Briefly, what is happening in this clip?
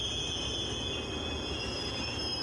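Passenger train running on the rails, with a steady rumble and a continuous high-pitched wheel squeal over it.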